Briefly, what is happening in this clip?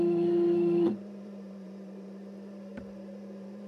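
Stepper motors of a home-built 3D printer driving its axes: a click.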